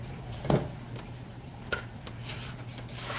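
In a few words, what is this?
tap water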